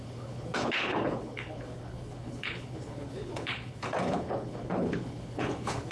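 A pool shot: the cue strikes the cue ball and the balls clack together about a second in, followed by a series of sharp knocks of balls hitting the cushions and dropping into a pocket over the next few seconds, over a steady low hum.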